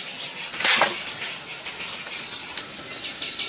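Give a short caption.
Bamboo poles knocking against a bamboo frame as a pole is set in place.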